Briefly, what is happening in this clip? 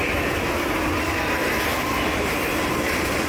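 Steady shopping-mall background noise: a constant low rumble and faint hum with no distinct sounds standing out.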